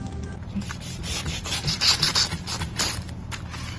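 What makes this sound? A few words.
wrapping paper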